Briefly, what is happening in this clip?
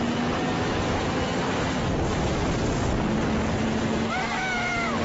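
A vehicle running amid heavy wind rush on the microphone, with a steady low drone.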